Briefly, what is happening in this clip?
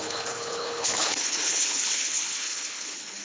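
Vacuum cleaner running.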